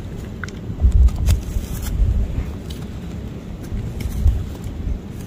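Newborn goat kids moving about in straw close by: faint rustling with scattered light ticks and a few soft thumps.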